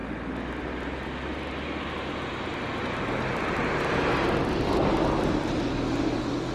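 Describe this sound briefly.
AKN diesel railcars passing close by.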